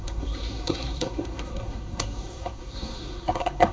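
Light clicks and taps of a screwdriver and stripped wires at the small screw terminals of an LED dimmer as the strip's leads are fitted. The clicks are scattered and faint, with a few sharper ones near the end.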